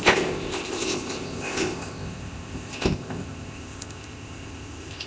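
SMRT C151B metro train's passenger doors sliding shut, ending in a sharp knock about three seconds in as they close. The train's steady low hum runs underneath.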